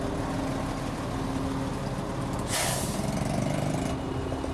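A heavy vehicle's engine running steadily, with a short, loud air-brake hiss about two and a half seconds in.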